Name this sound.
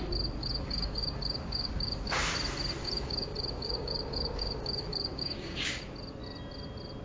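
cricket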